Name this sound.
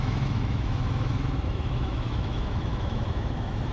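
motorcycle engine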